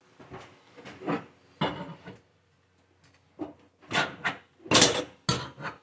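An old built-in electric coil cooktop's metal frame knocking and scraping in its countertop cutout as a pry tool is worked down behind it, a string of separate clunks and scrapes with the loudest group about four and a half seconds in. The cooktop is still held by its clips and only shifts a little.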